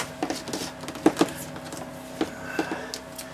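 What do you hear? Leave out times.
Coil of clear vinyl tubing being uncoiled and handled, with scattered light knocks and rustles of plastic, over a steady low hum.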